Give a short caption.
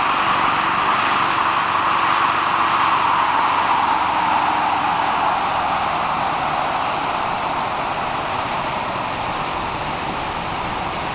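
Model gas turbine and main rotor of a large RC Bell 206 JetRanger helicopter running, a steady rush with a high thin whine.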